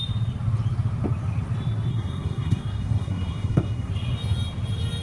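Steady low engine rumble, with a few sharp glass clinks as soda bottles and glasses are handled, and a high squeal over the last couple of seconds.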